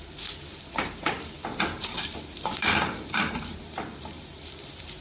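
Wooden spatula scraping and knocking against a metal kadai while mashing boiled egg yolks into an onion-tomato masala and stirring it, with a faint sizzle underneath. The sharpest scrape comes about three seconds in.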